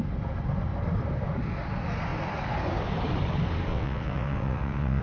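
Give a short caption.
Steady wind and road rumble from a vehicle driving along a highway.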